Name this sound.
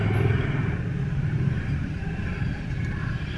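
vehicle engine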